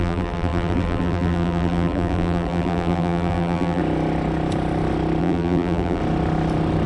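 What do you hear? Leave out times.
Motorcycle engine running while riding, with wind and road noise.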